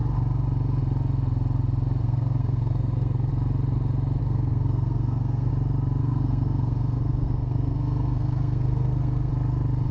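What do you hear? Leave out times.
Quad bike (ATV) engine running at a steady cruising speed, heard from on board: an even low drone that holds the same pitch throughout.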